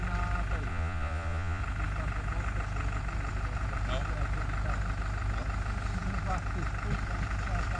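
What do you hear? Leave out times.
Steady low outdoor rumble with a constant hum, under faint distant voices.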